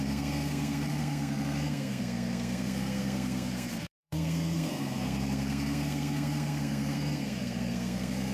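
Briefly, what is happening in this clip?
Dump truck diesel engine running steadily.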